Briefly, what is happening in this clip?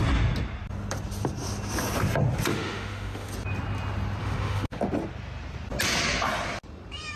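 Clicks, knocks and clunks of plastic and rubber car trim being handled and pulled, over a steady low hum.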